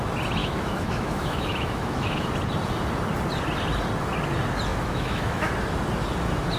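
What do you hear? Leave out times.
Ruddy shelduck ducklings peeping: many short, high chirps in loose clusters, over a steady low background rumble.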